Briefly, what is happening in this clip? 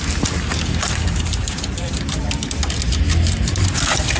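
Scattered light clicks and taps over a steady low outdoor rumble.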